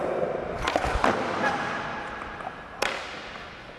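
Skateboard on smooth concrete flat ground: a sharp pop and clacks of the board as a big flip is landed, then the wheels rolling with a steady rumble that slowly fades. One more sharp clack about three seconds in.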